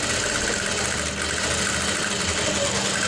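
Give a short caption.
Industrial single-needle lockstitch sewing machine running at a steady speed, stitching a seam through two layers of cotton fabric.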